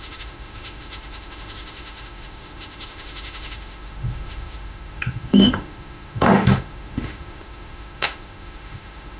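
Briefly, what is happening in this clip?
Ecoline brush pen's soft tip scrubbing over textured watercolour paper.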